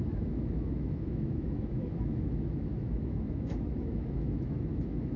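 Steady low rumble of jet airliner cabin noise during descent, the engines and rushing air heard from inside the cabin at a window seat. Two faint clicks in the second half.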